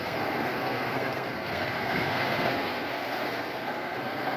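Loud, steady rush of a storm squall: strong wind and rain falling on a wet concrete rooftop.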